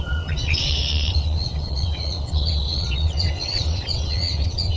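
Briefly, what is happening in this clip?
Outdoor ambience: small birds chirping repeatedly over a steady low rumble.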